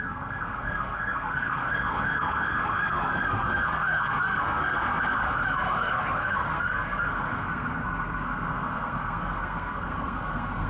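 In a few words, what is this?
siren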